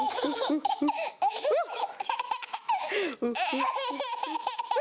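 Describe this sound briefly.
Two babies laughing hard together.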